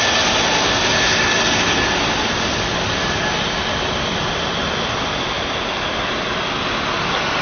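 Airbus A320neo's CFM LEAP-1A turbofan engines at takeoff thrust during the takeoff roll: a steady, loud jet roar with thin high whining tones over it, easing slightly as the aircraft rolls away.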